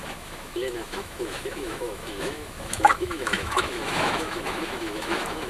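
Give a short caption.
Pigeons cooing over and over in low, undulating calls.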